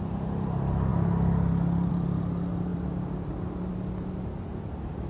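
A motor vehicle passing: its engine rumble swells about half a second in and fades over the next few seconds, over a steady low rush of wind and fast-flowing floodwater.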